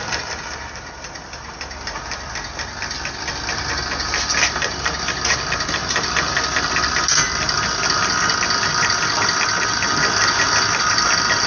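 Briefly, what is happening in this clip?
Homemade kayak pedal drive built from recycled parts being run: the right-angle gearbox and long drive shaft make a fast, steady mechanical clatter.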